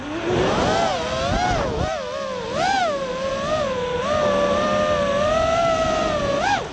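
EchoQuad 230 FPV racing quadcopter's brushless motors and propellers whining, the pitch rising and falling continuously with the throttle. The whine drops away briefly near the start and again about six and a half seconds in as the throttle is cut.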